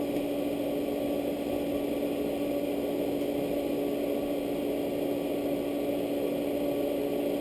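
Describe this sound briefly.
Steady electrical hum of a TIG welding machine running, a few fixed tones with no change in level while the arc is struck and stopped.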